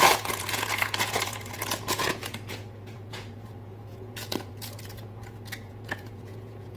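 Foil trading card pack wrapper crinkling and tearing as it is opened, dense for about the first three seconds, then a few scattered light clicks of handling. A steady low hum runs underneath.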